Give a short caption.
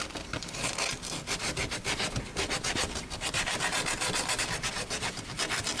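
Sandpaper rubbed by hand back and forth over the plastic-covered handle of a vintage locking wrench held in a vise: three spells of quick, even scratching strokes with short pauses between.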